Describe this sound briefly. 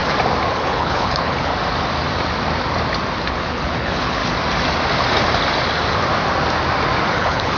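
Small lake waves lapping and splashing against a stony shore, a steady watery hiss.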